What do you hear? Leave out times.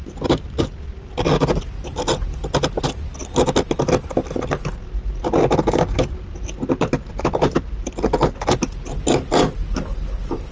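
A small steel blade scraping and picking caked rust off old iron pliers in short, irregular strokes and clicks.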